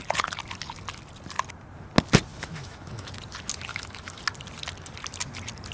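A run of irregular sharp clicks and crackles, a few much louder than the rest, over a quiet background haze.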